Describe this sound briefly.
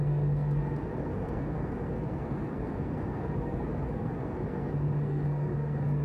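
Airbus A320 jet engine and airflow noise heard inside the cabin at altitude, a loud steady rush with a low steady hum.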